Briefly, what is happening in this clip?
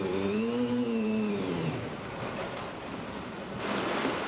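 Handheld electric spin-welding tool spinning a polyethylene plug against a polyethylene tank, so that friction melts the two together.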